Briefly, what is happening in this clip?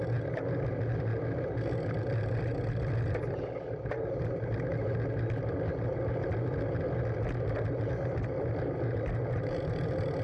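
Steady wind rumble and road noise on a bicycle-mounted camera's microphone as the bike rolls along paved streets, with a few small knocks.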